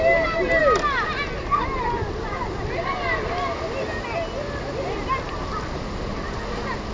Кызылский, Республика Тыва, Россия - Eerbek township.
Children playing, old man greeting, cars, door scratch. Very windy.
Tech.: Marantz PMD-661 (int mics) wrapped on fleece.